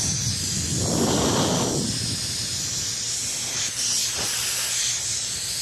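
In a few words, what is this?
tire air leak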